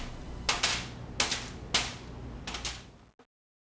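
Soft, quick snaps and taps, about seven in under three seconds, as gummy bears are popped out of a flexible silicone mold and drop onto a foil-lined tray.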